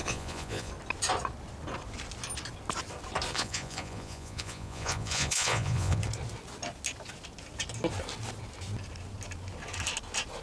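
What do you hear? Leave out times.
Loose steel go-kart parts clinking and knocking as a front steering spindle, coil spring, washers and bolts are fitted by hand: scattered sharp metallic clicks and taps, a few of them louder knocks.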